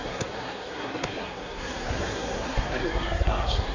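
A basketball bounced on a hardwood court at the free-throw line, with two sharp bounces in the first second and a half. Under it is a steady arena crowd murmur that swells into a low rumble from about halfway.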